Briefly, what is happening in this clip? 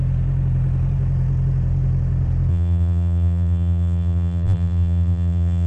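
Motorcycle engine running steadily at low revs in slow, stop-start traffic. Vehicle horns toot several times.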